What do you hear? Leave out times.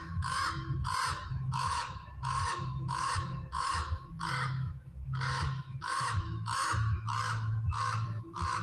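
Raven calling over and over.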